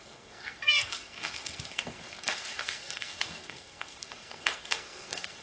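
A domestic cat gives one short, wavering meow about a second in, then scattered crinkles and rustles of a plastic catnip pouch follow as the cat paws and bites at it.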